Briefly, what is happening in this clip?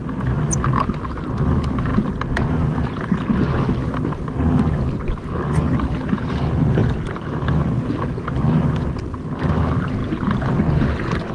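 Water sloshing against a kayak's hull in a low rushing that swells and fades unevenly, with a few light clicks and knocks.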